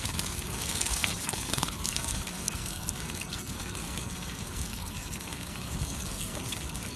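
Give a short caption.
Water trickling steadily through a small backyard pond's rock stream, with short splashes now and then, several times, from a white-throated sparrow bathing in the shallows.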